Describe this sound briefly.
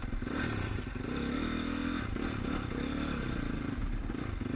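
Dirt bike engine idling steadily.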